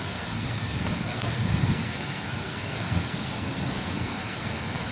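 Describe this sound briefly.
Steady rain falling on paving and shrubs, an even hiss.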